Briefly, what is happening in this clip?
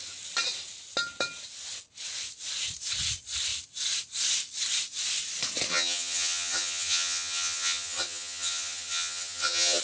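Food sizzling in a hot wok as a metal wok ladle stirs it, with frequent scrapes and clicks of the ladle against the pan.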